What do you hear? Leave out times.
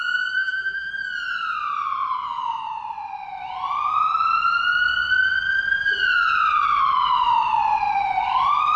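Ambulance siren.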